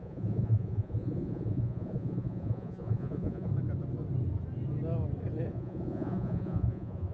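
A car engine running with a deep, pulsing rumble that swells about half a second in and eases near the end, with people's voices over it.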